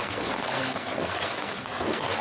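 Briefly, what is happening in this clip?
Floodwater splashing and sloshing as someone wades through it, with many short splashes one after another.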